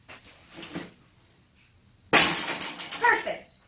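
Plastic clothes hangers and a tulle costume being handled: soft clicks and rustling, then a sudden loud rustle and clatter about two seconds in. A short vocal sound comes near its end.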